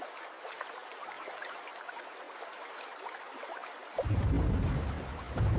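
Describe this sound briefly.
Steady rain hiss with light ticks of drops.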